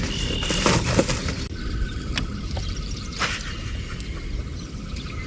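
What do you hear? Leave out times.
Birds chirping and calling around a reed marsh over a low steady noise.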